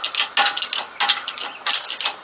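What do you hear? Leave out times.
Metal insert being pressed into a VW MK4 control-arm bushing on a 20-ton hydraulic shop press: a rapid, irregular run of clicks and ticks of metal parts working.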